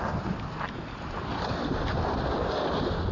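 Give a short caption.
Small sea waves washing and splashing over shoreline rocks in surges, with wind buffeting the microphone.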